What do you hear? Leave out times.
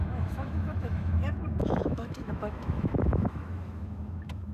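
Steady low road and engine rumble of a moving car, heard from inside the cabin.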